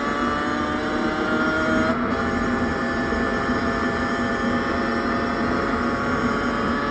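MotorHispania Furia's 50cc two-stroke engine under way, its pitch rising steadily as it pulls. There is a gear change about two seconds in, and wind buffets the helmet-mounted microphone. The sound cuts off abruptly near the end.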